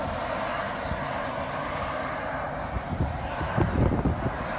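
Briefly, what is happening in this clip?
Yellowstone hot spring boiling and a steam vent hissing steadily, a constant rushing noise.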